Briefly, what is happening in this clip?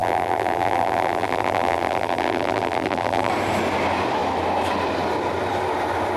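A pair of Class 43 HST diesel power cars passing through, with a steady engine drone and wheels on the rails.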